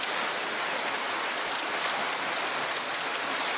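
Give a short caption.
Steady rushing roar of churning whitewater, fast water tumbling and foaming close by.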